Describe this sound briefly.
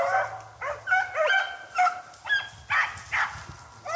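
A pack of rabbit dogs baying and yelping together, hot on the trail of a running swamp rabbit.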